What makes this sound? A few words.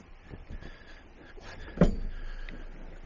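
couch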